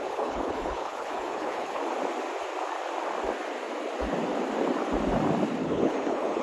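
Steady rushing of sea surf and wind on the microphone, with a few brief low thumps.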